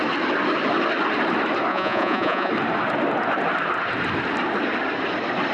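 BAE Hawk T1 jet's Adour turbofan engine, loud and steady as the jet flies past, dipping briefly near the end.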